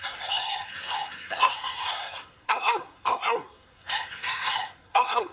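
A person giggling and laughing: a breathy stretch of laughter followed by several short, high-pitched bursts falling in pitch.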